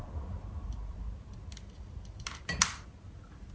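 A few faint clicks from a lighter as it lights a tealight in a ceramic wax melt burner, the loudest about three-quarters of the way in.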